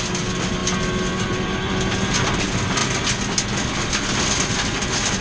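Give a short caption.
Ford Fiesta V1600 rally car's engine running hard, its note rising and falling as the driver works the throttle and gears, heard from inside the stripped cabin. Gravel and stones clatter and ping against the underbody and wheel arches throughout.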